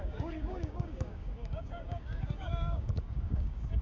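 Distant, unclear shouts of players and coaches on an outdoor soccer pitch over a steady low rumble, with scattered dull thuds of the ball being played.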